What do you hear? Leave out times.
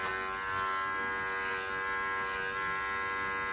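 Wahl Bravura 5-in-1 clipper running with a steady buzz, its 40 blade shaving the short hair on the inside of a dog's ear.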